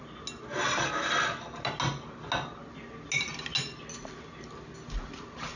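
A metal fork scraping briefly on a china plate about half a second in, then several sharp clinks of the fork against the plate and dish over the next two seconds.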